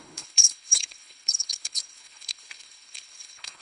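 Graphite pencil on paper: a run of short, light scratching strokes, heard as quick irregular ticks, with a brief rustle of a paper sheet being handled near the end.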